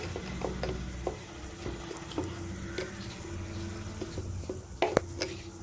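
Pliers gripping and turning a steel nut on a sewing machine motor's mounting bolt: scattered small metal clicks and scrapes, with two sharper clicks a little after halfway.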